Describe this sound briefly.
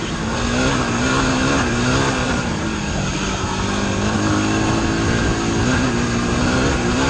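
Yamaha WR250R's 250 cc single-cylinder four-stroke engine being ridden up a gravel trail, on and off the throttle, its pitch rising and falling continually.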